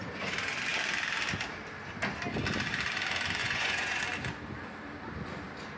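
STECOL track-laying machine (TLM) at work: a steady machine running sound with two loud hissing bursts, one of about a second near the start and a longer one of about two seconds in the middle.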